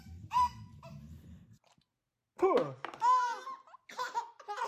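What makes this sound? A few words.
baby laughter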